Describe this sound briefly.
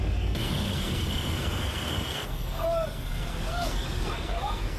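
Diesel engine of a Tata LPO 1618 route bus running under way in traffic, a steady low rumble heard from inside the driver's cab.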